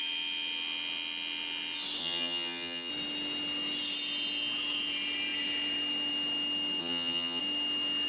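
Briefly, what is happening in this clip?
High-speed spindle of a CNC aluminium profile machining centre running with a steady high-pitched whine.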